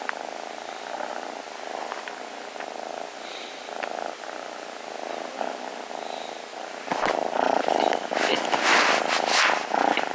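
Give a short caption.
Tabby kitten purring steadily, close to the microphone.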